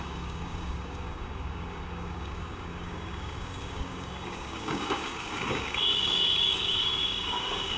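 Komatsu PC2000 hydraulic shovel's diesel engine running with a steady low drone while the shovel works a bucket of coal. There are a few knocks about five seconds in, and from about six seconds it gets louder and a high steady whine joins, as the loaded bucket swings over the dump truck.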